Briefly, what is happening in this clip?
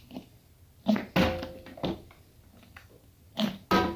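Partly filled plastic water bottle being flipped and landing on a glass-topped table.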